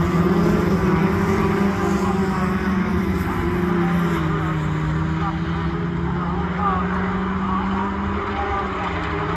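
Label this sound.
race car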